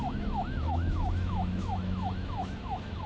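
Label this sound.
police siren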